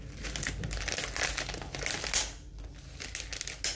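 Crinkling of a foil-lined potato chip bag as it is handled, an irregular run of crackles.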